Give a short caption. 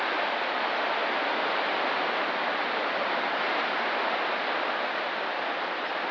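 Steady wash of ocean surf, an even hiss with no single breaking wave standing out.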